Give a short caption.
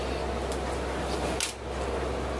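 Duct tape being pulled off the roll in quick crackling rips, in two spells of several sharp tears each, over a steady low hum.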